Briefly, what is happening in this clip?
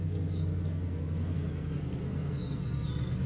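An engine running steadily.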